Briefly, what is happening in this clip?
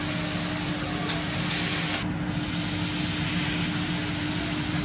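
Bean sprouts and vegetables sizzling and steaming on a hot steel teppanyaki griddle as liquid is poured over them from a small metal pot.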